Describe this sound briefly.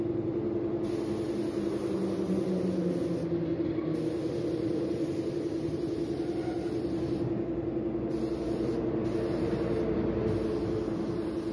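Air compressor running with a steady hum while a gravity-feed spray gun hisses as paint is sprayed; the hiss stops briefly a few times as the trigger is let go.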